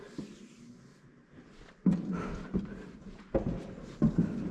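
Footsteps: a run of heavy, evenly spaced steps, about one every 0.7 seconds, starting about two seconds in.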